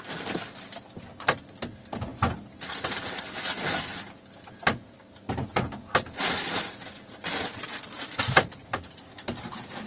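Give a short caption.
Irregular clicks, knocks and rustling of someone handling things and a plastic carrier bag in a small cabin.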